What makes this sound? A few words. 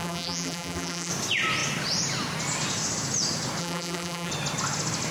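bird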